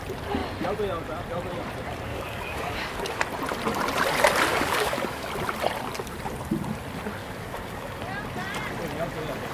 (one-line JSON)
{"title": "椰油村, Koto island - Sound tide", "date": "2014-10-28 15:36:00", "description": "Small port, Sound tide\nZoom H2n MS +XY", "latitude": "22.05", "longitude": "121.51", "altitude": "12", "timezone": "Asia/Taipei"}